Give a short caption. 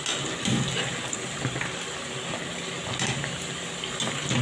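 Half cakes (kangumu dough pieces) deep-frying in hot oil: a steady sizzle, with scattered sharp clicks and knocks of a wire skimmer against the pan.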